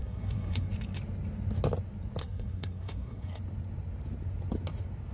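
Metal hand tools clinking and clicking against a brass air-line quick-connect fitting as it is tightened with a wrench: a scatter of sharp clicks, the loudest a little over one and a half seconds in. A steady low hum runs underneath.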